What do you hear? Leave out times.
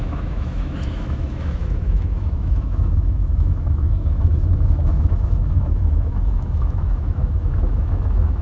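Steady low rumble of a car driving along a dirt road, heard from inside the cabin: tyre and engine noise, with a few faint ticks.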